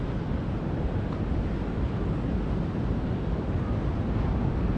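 Wind buffeting the microphone: a steady rushing noise, heaviest in the low end, with no distinct events.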